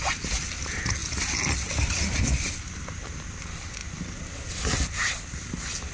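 Soft rustling and a few light taps close to the microphone from a Himalayan mother cat and her week-old kittens nursing on a blanket.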